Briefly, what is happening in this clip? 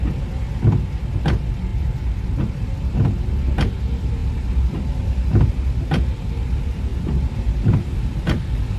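Car driving on a rain-wet road: a steady low rumble of engine and tyres, with many short sharp ticks scattered throughout.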